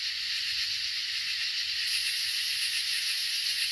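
Steady high-pitched hiss of the outdoor night air, with a finer, higher layer coming in a little past halfway.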